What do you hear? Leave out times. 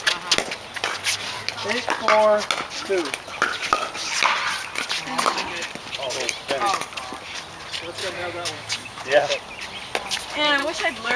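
Pickleball rally: paddles striking a plastic pickleball, sharp pops at irregular intervals.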